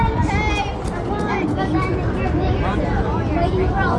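Children's voices and chatter in the background, with no clear words.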